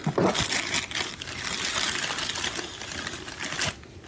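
Clear plastic bag crinkling faintly as it is opened and handled. The rustling stops about four seconds in.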